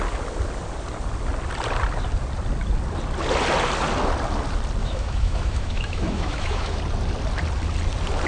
芙蓉澳, Nangan Township - Small beach
Small beach, Small pier, Birds singing, Sound of the waves
Zoom H6+ Rode NT4